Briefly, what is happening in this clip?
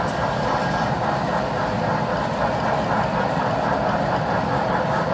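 Model freight train running on the layout's track: the steady rumble and clatter of its wheels on the rails as the cars roll past and away.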